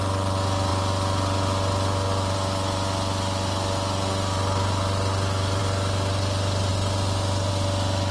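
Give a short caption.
Engine-driven balloon inflator fan running steadily, a low even drone, as a hot air balloon envelope lying on the ground is cold-inflated.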